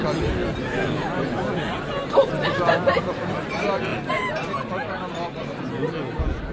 osnabrück, kunsthalle dominikanerkirche, innenhof
vernissagepublikum am buffet - emaf festival 2008
project: social ambiences/ listen to the people - in & outdoor nearfield recordings